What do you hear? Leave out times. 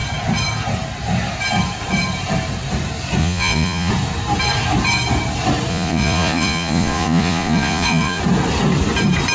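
Baldwin 0-6-0 steam locomotive No. 58 running slowly past at close range.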